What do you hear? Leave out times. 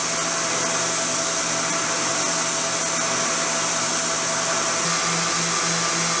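CNC milling machine spindle running at high speed while a small end mill cuts a steel part.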